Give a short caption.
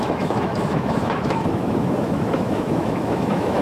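An 8620-class steam locomotive and its train running past at speed: a steady rumble of wheels and running gear with light, regular clacks over the rails.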